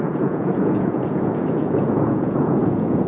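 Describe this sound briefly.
Loud rolling thunder.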